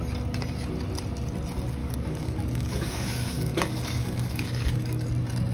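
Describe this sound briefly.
A steel pot of soda, butter, onion and garlic bubbling at the boil, with a few sharp clicks as mussels are pushed in from a bowl with a metal ladle.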